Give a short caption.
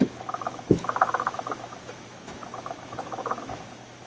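Handling and moving-about noise.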